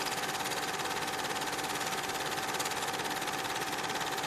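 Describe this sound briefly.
Cine film projector running: a steady mechanical whirr with a constant high hum, unchanged throughout.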